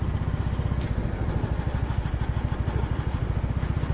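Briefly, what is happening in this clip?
Royal Enfield Bullet's single-cylinder engine running steadily as the motorcycle is ridden along the road.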